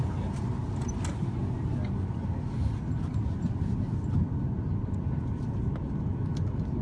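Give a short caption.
Steady low hum of an airliner cabin's air system during boarding, with a few sharp clicks and the murmur of passengers in the background.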